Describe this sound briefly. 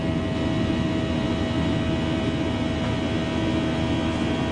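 Boeing 737-800's CFM56-7B turbofan engines and airflow heard from inside the cabin in the climb after takeoff: a steady rush of noise with several steady whining tones.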